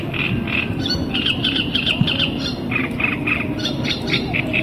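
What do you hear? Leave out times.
Animal calling.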